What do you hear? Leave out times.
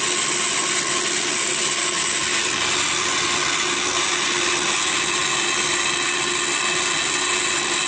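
Parkside direct-drive pillar drill running as a small mill.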